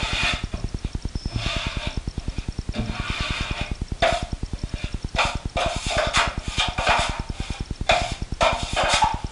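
Drywall knife scraping against a metal mud pan and across the wall while setting-type joint compound is worked: a series of short scrapes, several in quick succession near the middle and end, over a fast, even low pulsing.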